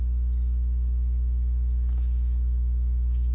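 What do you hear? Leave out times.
Steady electrical mains hum, a low drone with evenly spaced overtones.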